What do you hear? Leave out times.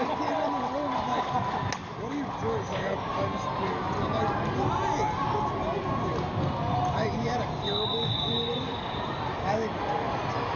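Sounds of a youth basketball game in an echoing gym: a basketball bouncing on the hardwood court, mixed with the chatter and calls of players and spectators.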